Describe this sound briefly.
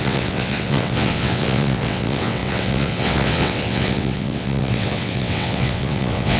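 A 71-605A tram running along the track, heard from inside its passenger saloon: a steady rumble of the car body and wheels, with occasional knocks as the wheels pass over rail joints.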